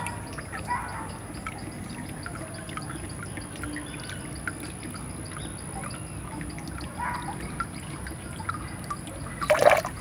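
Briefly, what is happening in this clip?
Water poured from a plastic cup into a fish tank, splashing and trickling onto the surface in three bursts in the later part, after a stretch of faint hiss with small drips and one sharp knock.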